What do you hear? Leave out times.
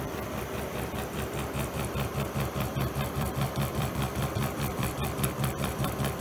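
Schaublin SV52 horizontal milling machine running a gear cutter through a gear blank, a steady hum with an even, rhythmic pulsing from the cut. The pulsing is chatter, which the owner puts down to cutter and arbor run-out and head bolts left loose.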